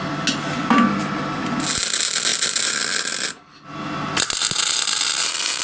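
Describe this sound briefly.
Workshop work on metal.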